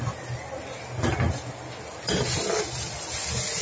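Metal spatula scraping and knocking against a metal kadai as sautéed okra is scooped into a pressure cooker, with one sharp clank a little over two seconds in. A soft sizzle from the hot pan follows the clank.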